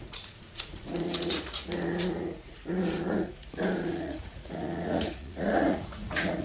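Two puppies play-growling in repeated short growls, about one a second from about a second in, as they tug at a shoe between them.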